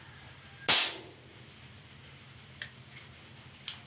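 A PCP air rifle fires a single sharp shot about a second in, with a brief ring-out. Two light mechanical clicks from handling the gun follow near the end.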